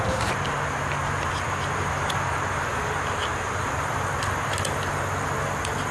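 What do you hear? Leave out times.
Steady background hum and hiss, with a few faint, scattered small clicks as a steel bicycle brake cable and its fittings are handled and fed into the brake lever.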